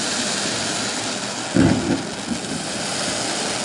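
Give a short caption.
Fireworks.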